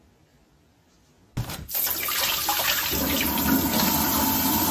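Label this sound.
water tap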